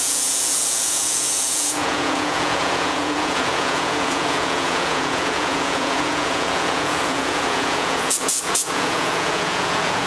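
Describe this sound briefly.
SATA gravity-feed paint spray gun hissing as compressed air atomises paint onto the car body, the trigger pulled on and off.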